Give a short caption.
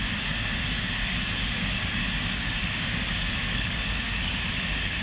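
Motorcycle cruising at a steady speed: wind rushing over the microphone with the engine's drone underneath, even and unchanging.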